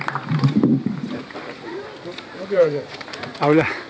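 Indistinct voices of several people talking near the microphone, with no clear words, between speeches.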